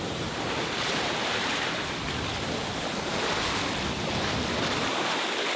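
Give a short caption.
Sea water rushing and splashing past the hull of an Allures 51.9 sailing yacht under way, a steady wash of noise, with wind buffeting the microphone.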